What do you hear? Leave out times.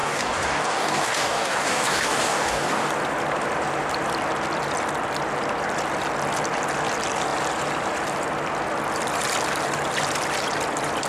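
Water lapping and washing against the riverbank, with a few small splashes, over a steady low hum from the passing container ship.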